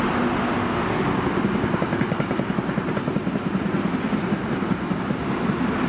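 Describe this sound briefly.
A train passing, with a steady rolling noise of wheels on rail.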